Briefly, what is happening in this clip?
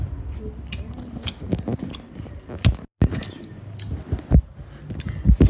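Close-up chewing sounds right by the microphone.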